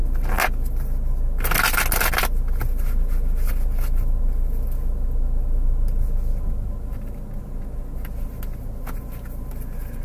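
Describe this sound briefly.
A tarot deck being shuffled and handled by hand.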